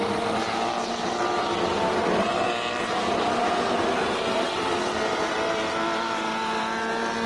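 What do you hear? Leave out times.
Several 1600cc off-road race buggies racing past on a dirt track, their Volkswagen-based flat-four engines overlapping, with engine pitch rising and falling as they accelerate through the corners.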